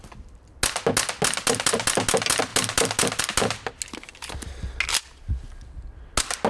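A 9 mm pistol firing Arex MTX marking training rounds in rapid succession, a fast string of sharp shots that slows to a few spaced shots midway and then speeds up again. The rounds cycle the pistol reliably through a full magazine.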